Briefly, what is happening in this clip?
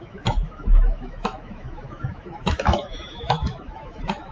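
Irregular clicks of a computer mouse and keyboard, a few dozen short, sharp clicks spaced unevenly, some in quick clusters.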